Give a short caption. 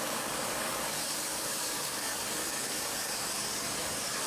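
TimberKing B-20 portable bandsaw mill running steadily, its engine-driven band blade sawing along a walnut log.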